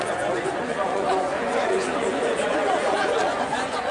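Several people talking at once close by: steady crowd chatter with overlapping voices.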